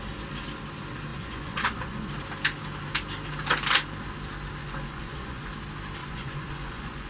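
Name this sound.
frying pan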